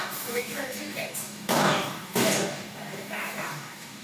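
Two sharp smacks of strikes landing on a Muay Thai kick pad, about two-thirds of a second apart, midway through.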